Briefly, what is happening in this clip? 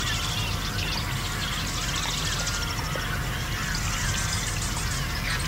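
Marsh ambience.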